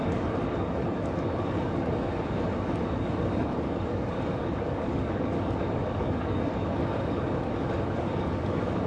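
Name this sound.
locomotive horn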